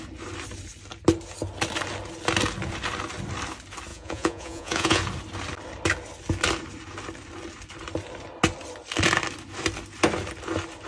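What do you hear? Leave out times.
Dyed gym chalk crushed and crumbled by hand, with irregular dry crunches and crackles as the blocks break apart in the fingers.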